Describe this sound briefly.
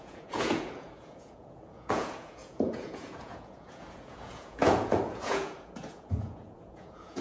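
Vinyl wallpaper being slid and pressed by hand against the wall: a handful of short, irregular rustling swipes.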